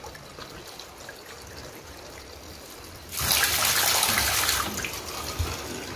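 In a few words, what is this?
water tap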